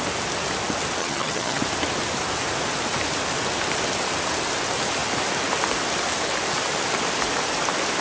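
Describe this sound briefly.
Steady rain falling, an even, unbroken hiss with no pauses.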